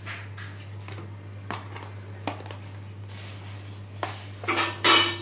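A steel spoon and metal cookware clinking and knocking together in a few separate strikes, the loudest cluster about four and a half seconds in.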